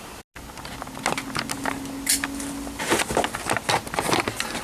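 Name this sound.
debris rustling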